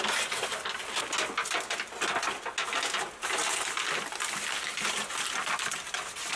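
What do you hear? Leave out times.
Aluminium foil crinkling and rustling in irregular bursts as it is folded by hand around a clay-packed fish.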